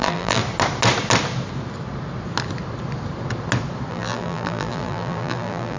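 Five sharp plastic clicks in quick succession, about four a second, as a flathead screwdriver works the plastic retaining tabs on a Toyota Corolla front bumper cover. Two fainter ticks follow a little later.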